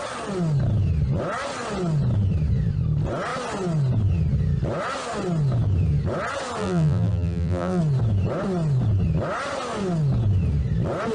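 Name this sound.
motorcycle exhaust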